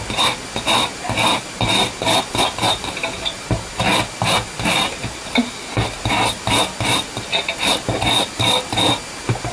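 A sanding block rubbing against the wires of a metal birdcage in quick, uneven rasping strokes, two or three a second, with a short pause about three seconds in. It is scuffing light rust off the metal so that paint will grip.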